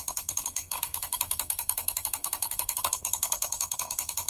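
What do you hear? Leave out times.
Newly fitted Kailh GM Red micro switches in a Logitech G Pro Wireless mouse's main buttons, clicked in rapid succession as a sound test.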